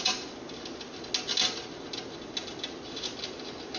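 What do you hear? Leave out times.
A hand-held blade scraping along the glass corner seam of an aquarium, cutting through the silicone in short strokes.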